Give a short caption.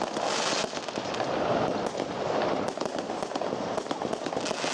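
Sweetlake Climax fireworks cake firing a long, unbroken run of shots: many sharp bangs in quick succession, mixed with crackling breaks.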